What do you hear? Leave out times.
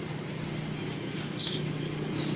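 Four short, high-pitched animal squeaks.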